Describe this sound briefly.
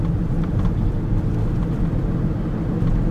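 Car engine and tyre road noise heard from inside the cabin while driving, a steady deep sound with small swells in level.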